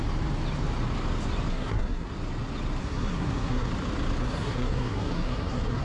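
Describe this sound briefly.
Busy street traffic: vehicle engines idling and passing.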